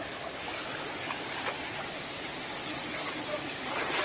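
Shallow stream flowing over rocks, with splashing from people wading through the water.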